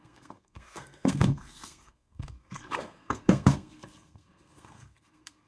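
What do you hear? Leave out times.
Patterned paper being handled and trimmed on a paper trimmer with a sliding blade: paper rustling and short knocks of the trimmer's rail and blade.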